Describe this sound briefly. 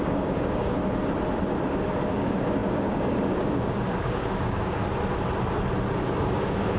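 A semi truck's engine drones steadily under continuous road and tyre noise while the truck cruises on the highway.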